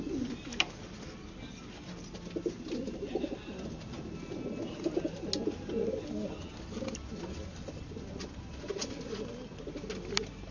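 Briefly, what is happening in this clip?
Many racing pigeons cooing together in transport crates, a dense overlapping chorus of low coos.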